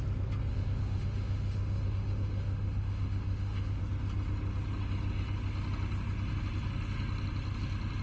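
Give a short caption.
Farm tractor's diesel engine running steadily close by at a constant speed, with a low hum that does not change.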